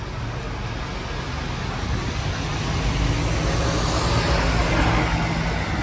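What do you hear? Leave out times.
Street traffic.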